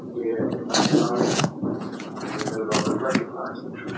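Paper rustling and crinkling as a paper flap door in a paper wall is pushed open by hand, in short bursts around a second in and again near three seconds, with a low voice under it.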